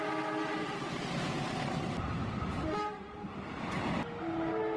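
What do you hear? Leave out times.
Air horns of GE U18C/U20C diesel locomotives (Indonesian CC 201 and CC 203 classes) sounding a string of blasts, each a chord of several steady tones, with abrupt changes from one blast to the next. Train running noise fills some of the gaps between blasts.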